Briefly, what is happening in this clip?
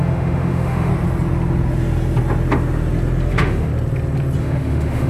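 Kato crawler excavator's diesel engine running steadily.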